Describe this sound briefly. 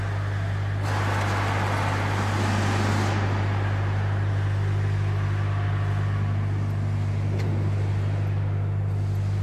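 Steady low hum of factory assembly-line machinery.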